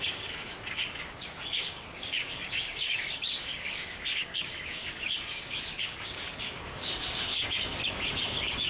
Beigan Township, Taiwan - Birds singing
Birds singing, Traffic Sound
Zoom H6 XY
福建省 (Fujian), Mainland - Taiwan Border, 13 October